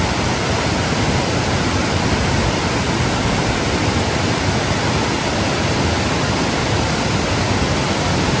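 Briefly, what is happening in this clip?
A tiered waterfall cascading over rock ledges: a steady, even rush of falling water with no breaks or changes.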